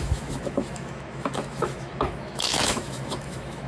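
Tarot deck being shuffled by hand. There is a quick fluttering riffle at the start and a longer one a little before three seconds in, with light taps and clicks of cards between.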